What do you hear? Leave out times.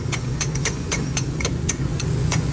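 Steel rod knocked against a bearing inside a scooter's CVT pulley hub to drive it out.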